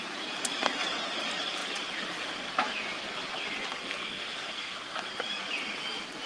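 Steady background hiss with a few soft clicks; from about two and a half seconds in, faint high squeaks that drop in pitch repeat every second or so, as a baby monkey calls.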